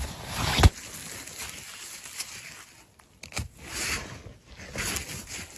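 Soft rustling and tearing of moss and forest litter as chanterelles are pulled up by a gloved hand, with one sharp knock about a second in and a few lighter clicks later.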